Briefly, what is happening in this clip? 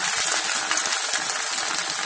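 Hot refined vegetable oil in a kadai sizzling as a lump of sabudana pakora batter is dropped in by hand; the hiss starts suddenly and goes on steadily as the batter begins to deep-fry.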